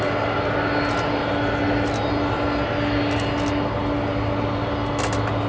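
Boeing 767-300ER's twin jet engines running steadily at low power as the airliner rolls along the runway after landing: a steady jet hum with a held whining tone.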